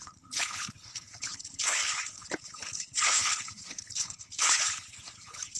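Muddy water being bailed out of a shallow ditch by hand with a plastic container: a splash and slosh as each scoop is dumped, about five in a row, roughly one every second and a quarter.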